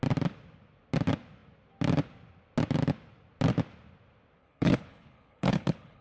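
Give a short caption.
Daytime aerial firework shells bursting overhead.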